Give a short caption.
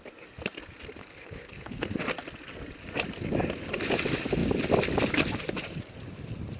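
Footsteps and rustling through grass as someone walks along a rough path, coming in uneven strokes.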